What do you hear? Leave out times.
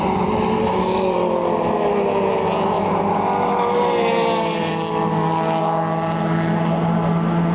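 Touring race cars' engines running hard around the circuit, several engine notes overlapping.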